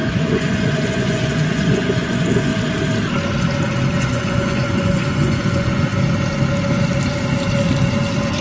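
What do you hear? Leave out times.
Water running from a kitchen sink faucet, filling a glass.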